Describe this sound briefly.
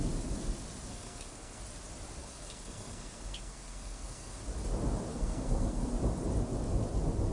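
Heavy rain falling steadily, with thunder rumbling low underneath.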